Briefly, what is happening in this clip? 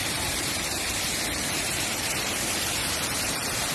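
Water pouring and splashing down an ornamental garden waterfall into a pool: a steady, even rush with a bright hiss and no pauses.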